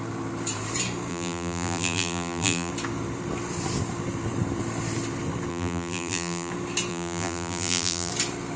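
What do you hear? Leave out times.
Kubota K008-3 mini excavator's small three-cylinder diesel running steadily while the boom and bucket tear out a bush.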